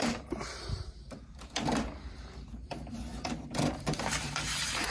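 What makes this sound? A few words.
inkjet printer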